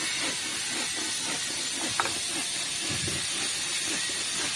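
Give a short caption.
Wind on the phone's microphone: a steady hiss with irregular low buffeting.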